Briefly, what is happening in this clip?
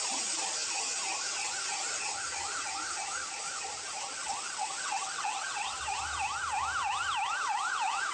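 An emergency-vehicle siren, growing louder, over steady outdoor background noise.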